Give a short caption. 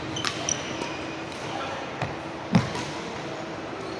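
Badminton play on a wooden indoor court: sharp clicks of racket strikes and thuds of feet on the floor, with brief high shoe squeaks.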